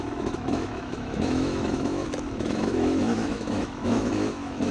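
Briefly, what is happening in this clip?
Dirt bike engine revving up and down as it is ridden on and off the throttle along a tight trail.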